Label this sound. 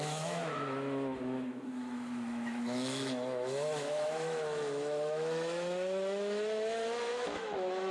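car engine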